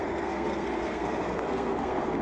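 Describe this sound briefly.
NASCAR stock cars' V8 engines running at racing speed around the oval, many engines blending into one steady, loud drone.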